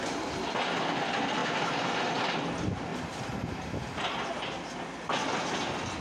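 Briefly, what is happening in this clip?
Excavator demolishing a brick building: rumbling, clattering crash of masonry and rubble breaking and falling over the running machine.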